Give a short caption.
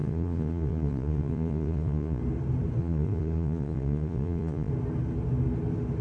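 ATR-72 turboprop engine and propeller running steadily as the aircraft taxis after landing, heard inside the cabin beside the engine: an even hum of several held tones over a low rumble.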